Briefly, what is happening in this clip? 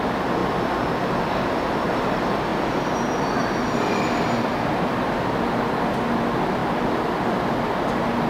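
Steady background noise of a busy shinkansen station platform, with no train yet at the track.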